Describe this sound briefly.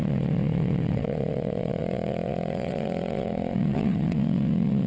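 Sport motorcycle engine under way, heard from the rider's own bike, its pitch climbing under throttle and falling back again and again, with sudden drops at shifts or on closing the throttle for the bends. Wind and road noise run under it.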